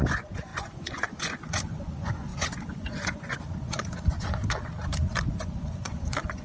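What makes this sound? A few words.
shells and rocks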